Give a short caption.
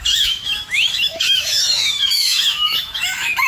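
Birds chirping and whistling: many short, quick calls that overlap and sweep up and down in pitch throughout.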